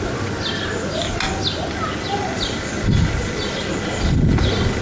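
Small birds chirping over and over in the background, with a single sharp click from the pocket watch's case as it is handled and pressed shut about a second in. Two low dull bumps follow near the end.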